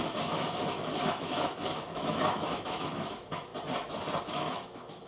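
Oxyacetylene torch with a cutting head burning with a steady, rough rushing noise as its flame plays into a crucible of melting palladium.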